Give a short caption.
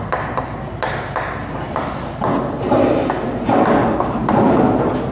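Chalk writing on a chalkboard: a run of short sharp taps and scratching strokes.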